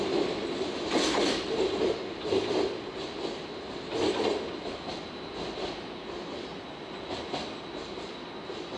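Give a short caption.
Freight train's container wagons rolling past on steel rails.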